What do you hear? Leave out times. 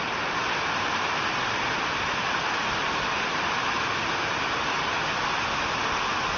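Steady rush of falling water.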